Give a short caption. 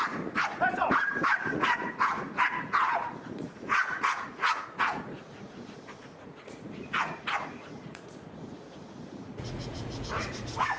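Protection-trained dogs barking at a decoy in a bite suit: rapid, repeated strings of sharp barks.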